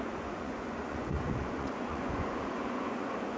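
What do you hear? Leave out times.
Heavy diesel machinery running steadily.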